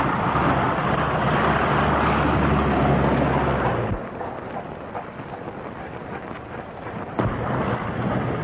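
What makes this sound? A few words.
gunshot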